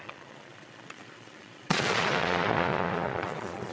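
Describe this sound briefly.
Two aerial firework shells bursting.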